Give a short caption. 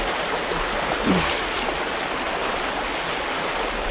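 A small river rushing steadily.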